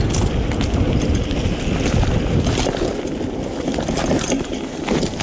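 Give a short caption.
Wind rumbling on the microphone of a rigid bicycle being ridden over dirt singletrack, mixed with the rolling noise of the tyres on the trail. The bike knocks and rattles often over bumps.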